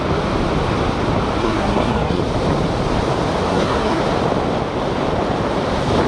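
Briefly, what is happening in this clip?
Loud, steady wind noise from air rushing over the camera's microphone during a tandem skydive descent.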